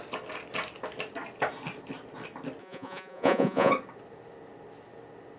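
Pliers and a screwdriver being picked up and handled on a tabletop: a run of light clinks and knocks, with two louder knocks just before three and a half seconds in, after which the handling stops.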